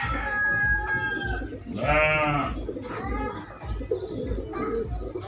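Domestic pigeons cooing in a loft. A louder drawn-out call rings out about one and a half seconds in.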